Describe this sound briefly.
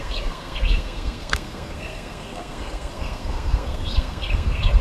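Birds chirping in short calls, over a low, uneven rumble of wind on the microphone.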